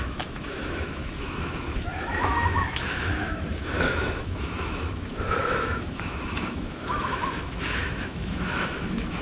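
A mountain biker breathing hard and fast while power-climbing, with a loud breath about once a second and a low rumble underneath.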